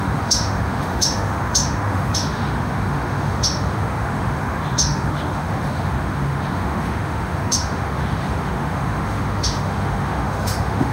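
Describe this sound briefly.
Backyard birds chirping.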